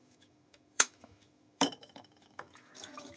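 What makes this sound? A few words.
toothbrush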